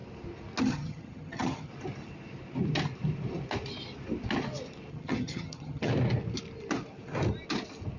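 Irregular hard knocks and thumps, roughly one a second, from plastic fish crates being set down, dropped and stacked on a wooden boat deck and the jetty while the catch is unloaded. The loudest knock comes about six seconds in.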